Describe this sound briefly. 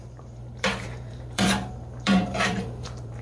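A utensil and a platter scraping and clinking against each other as meat juices are scraped off the platter into a skillet of gravy: about a dozen short, irregularly spaced scrapes and knocks.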